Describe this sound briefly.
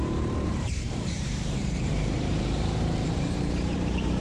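Go-kart engine running at racing speed, its revs repeatedly climbing and falling as the kart accelerates and slows through the corners, with two sharp drops where the throttle is lifted.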